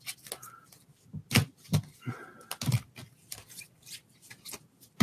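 Rigid plastic card holders (top loaders) clicking and sliding against one another as a stack of baseball cards is shuffled through by hand: light, irregular clicks.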